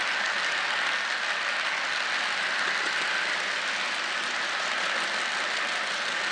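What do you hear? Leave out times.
Model railroad hopper cars rolling on metal track: the steady rushing rumble of many small wheels on rail, with faint fine clicking from wheels crossing track joints. The cars run empty.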